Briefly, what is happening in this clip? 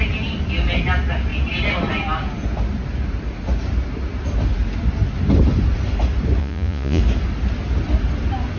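Steady low drone of a diesel railcar's engine and running gear heard inside the car.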